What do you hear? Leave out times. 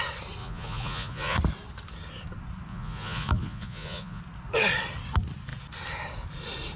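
Sledgehammers striking the tops of wooden stakes, driving them into the ground.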